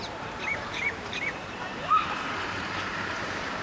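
Birds calling over outdoor background noise: three short chirps in quick succession, then one louder call about two seconds in.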